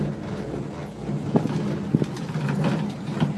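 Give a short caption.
Cable car gondola riding along its cable.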